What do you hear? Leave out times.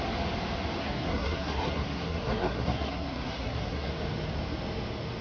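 Seibu 6000 series electric train with Hitachi GTO-VVVF traction equipment running.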